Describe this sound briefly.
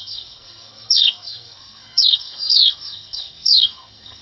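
White-eye (kecial) calling.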